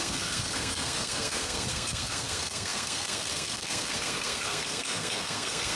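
Water from a garden hose spraying onto the sheet-metal roof of a kit shed, a steady hiss and patter of water on metal, as the roof is tested for leaks.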